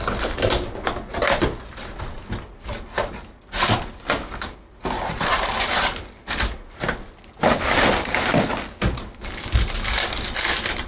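A cardboard trading-card box being torn open, then a card pack's wrapper crinkling and ripping as it is opened: irregular bursts of tearing and crinkling.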